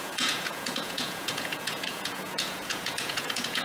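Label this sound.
keyboard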